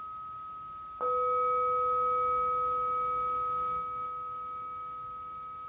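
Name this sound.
singing bowl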